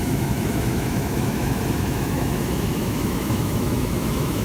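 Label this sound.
balloon burner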